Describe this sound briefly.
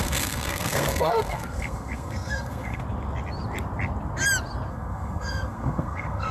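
Canada geese honking.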